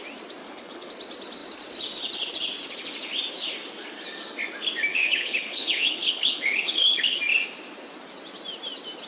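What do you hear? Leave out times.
Birdsong.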